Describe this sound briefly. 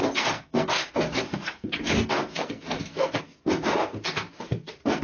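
Irregular scraping and rubbing strokes of cement mortar being worked for floor tiling, one stroke after another with short gaps, echoing a little in a small tiled room.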